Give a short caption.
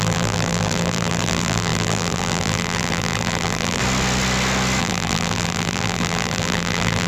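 Tractor engine running steadily while driving a rotary hay tedder through cut hay.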